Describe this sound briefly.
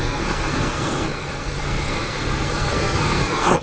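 Kawasaki Ninja 250's parallel-twin engine running steadily while riding, with wind rushing over the chin-mounted camera microphone.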